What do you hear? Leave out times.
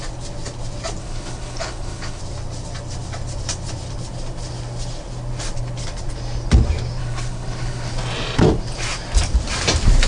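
Trading cards being handled and sorted, with faint light clicks.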